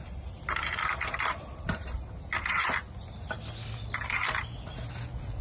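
Rifle cartridges (.223/5.56) clicking and rattling as they are set one at a time into a plastic AR-15 magazine speedloader, a handful of short sharp clicks spaced about a second apart.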